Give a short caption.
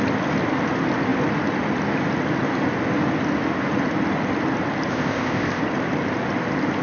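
Steady rushing, watery noise of a car-body paint line, with a low hum underneath.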